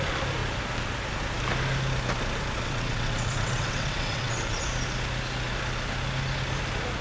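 Diesel engines of an articulated heavy-haulage truck carrying a wind-turbine blade and its escort van, running steadily at crawling speed: a low, even engine hum.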